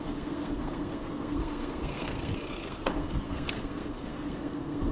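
Outleap Vector mountain bike riding over a bumpy dirt trail: a steady hum over tyre rumble, with scattered clicks and rattles.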